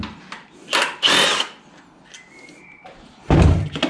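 Handling noises of engine parts as a pipe fitted with an O-ring is worked into its port on a BMW N52 engine: a heavy thump at the start, a couple of short scraping knocks about a second in, and another knock at about three and a half seconds.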